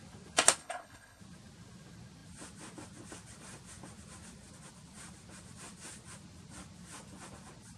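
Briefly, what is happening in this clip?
Soft pastel stick dabbed in short strokes on black pastel paper: a faint, repeated scratchy tapping.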